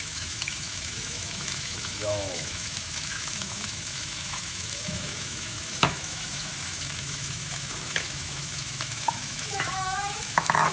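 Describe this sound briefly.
Oil sizzling steadily in a frying pan, with a few sharp clicks.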